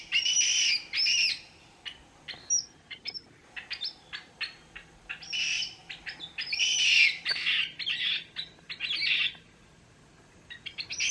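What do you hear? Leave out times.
Baby woolly monkey screaming in a temper tantrum: repeated high-pitched shrieks in bouts.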